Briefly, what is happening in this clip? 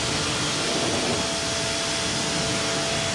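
Pressure washer running, its motor humming steadily while the wand sprays a jet of water against the front bumper and underside of a car.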